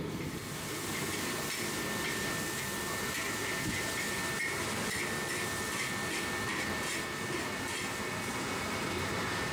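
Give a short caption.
Wok frying of char kway teow noodles.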